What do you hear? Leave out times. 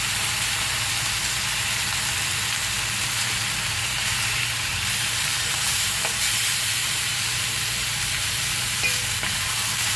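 Lamb shanks and sliced shallots sizzling steadily as they brown in an enamelled cast-iron braiser, with a few light knocks of a wooden spatula turning the meat.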